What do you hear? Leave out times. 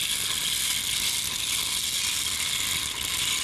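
Bamboo rain stick, its beans trickling through the pierced dividing sections as it is levered back and forth, kept going without a break: a continuous, even rustling hiss.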